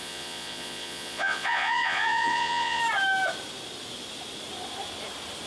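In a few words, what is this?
rooster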